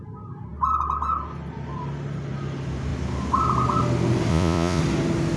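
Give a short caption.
Zebra dove (perkutut) cooing.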